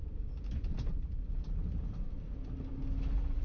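Low road and engine rumble inside a Sprinter camper van's cabin while it drives, with a few light rattles about half a second in.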